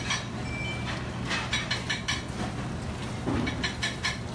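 Metal utensils clinking against pans and containers at the range, in three bursts of sharp clinks, over a steady low hum.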